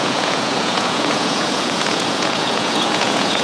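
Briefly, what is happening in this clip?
Steady rain pattering on an umbrella overhead, a dense patter of drops.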